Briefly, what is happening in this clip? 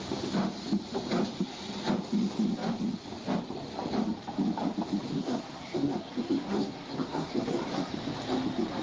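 GWR King class 4-6-0 steam locomotive No. 6023 King Edward II pulling away.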